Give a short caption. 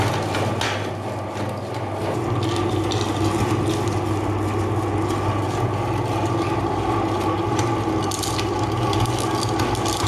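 Electric meat grinder running with a steady motor hum while its auger crushes hard candies, giving dense crunching and cracking.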